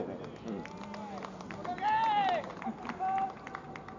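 Voices calling out in a ballpark: three high, drawn-out calls, the longest about two seconds in, over low background chatter, with a brief sharp sound at the very start.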